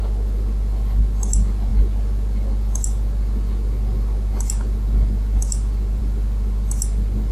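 Computer mouse button clicks, about six single clicks a second or so apart, as curves are picked for trimming in CAD software, over a low steady hum.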